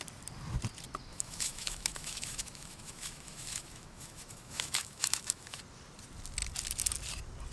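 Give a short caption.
Twisted withy weavers crackling and rustling as they are threaded back through a twined weave and pulled tight around hazel rungs, in scattered short crackles.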